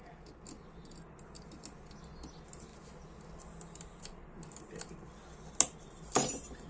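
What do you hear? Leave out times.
Ronson Comet lighter's flint ignition being worked by hand.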